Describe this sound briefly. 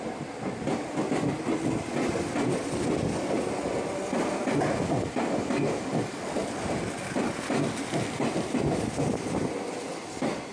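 A Meitetsu 6500 series electric train departing.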